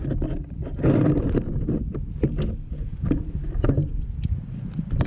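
Low rumble of wind on the microphone, with a few light knocks and rustles from the camera being handled.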